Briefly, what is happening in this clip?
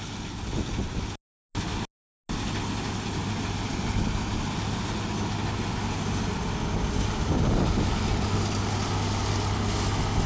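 Bizon BS Z110 combine harvester's engine running steadily with an even low hum.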